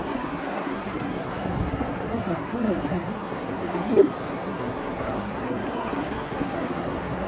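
Swift river water rushing around the kayak, with wind buffeting the microphone as a steady noise. About four seconds in, a short rising-then-falling tone stands out briefly as the loudest moment, with a couple of fainter ones a second or so before it.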